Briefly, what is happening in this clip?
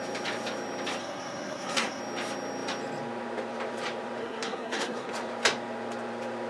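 Kelant Combat S500 resin 3D printer's Z-axis motor running steadily as it raises the build plate, a hum of several steady tones.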